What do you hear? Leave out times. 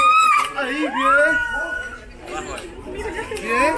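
A woman squealing in fright as she is swung out high on a rope swing.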